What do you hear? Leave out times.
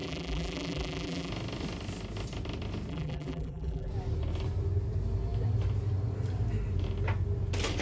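Inside a Scania N230UD ADL Enviro 400 double-decker bus on the move: a steady drone of its diesel engine with road noise.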